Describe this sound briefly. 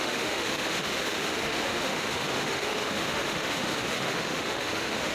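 Steady rush of wind buffeting a camera microphone on a fast road-bike descent.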